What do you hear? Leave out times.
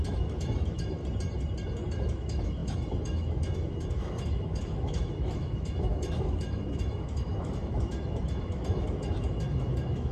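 Freight train wagons rolling past: a steady rumble of wheels on rail, with quick, regular clicks throughout.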